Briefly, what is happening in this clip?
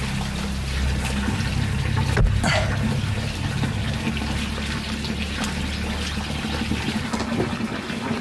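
Pork fat sizzling as it renders down into cooking oil.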